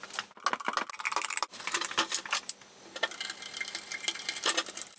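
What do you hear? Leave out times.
Hand-cranked drill boring by hand, with irregular clicking and scraping as the bit goes down into a tabletop.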